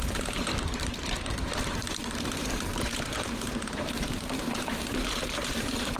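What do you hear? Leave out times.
Mountain bike rolling fast down a dirt singletrack: a steady hum from the knobby tyres on the dirt, with the chain and frame rattling over roots and bumps, and wind rumbling on the helmet-camera microphone.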